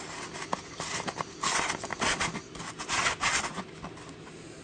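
Handling noise of a threaded infrared filter being screwed onto a camcorder lens, with fingers rubbing and scraping right at the built-in microphone and a few sharp clicks. It dies down about four seconds in.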